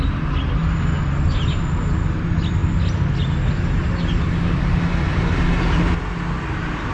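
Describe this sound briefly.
Road traffic passing.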